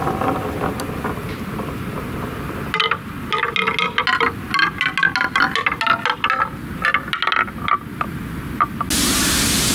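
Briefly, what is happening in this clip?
A ball dropping down a wooden spiral marble tree, clacking from one petal-shaped wooden step to the next with a short ringing after each hit.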